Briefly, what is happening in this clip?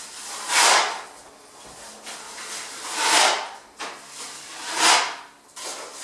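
Broad drywall knife scraping across a spattered drywall texture, knocking down the raised joint-compound splatter.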